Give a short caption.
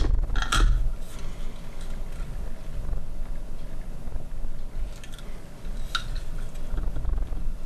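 Metal clicks and knocks of a knife being repositioned and reclamped in a KME sharpener's blade clamp, with dull handling rumble between the clicks.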